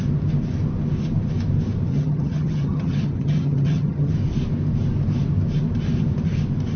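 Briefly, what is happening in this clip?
Makeup puff rubbing BB cream and concealer across the skin close to the mic, a run of faint quick swishing strokes that thin out after mid-way. A steady low hum runs underneath and is the loudest thing, with two sharp clicks later on.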